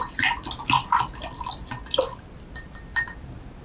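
A plastic spoon stirring sugar into water in a drinking glass: a quick, irregular run of light clinks against the glass with a little swish of water, dying away a little after three seconds in.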